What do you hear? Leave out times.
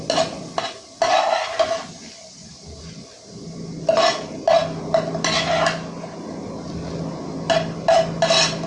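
Spatula scraping and knocking against a nonstick frying pan in several short bursts as diced sausage is stirred and scooped out onto a plate.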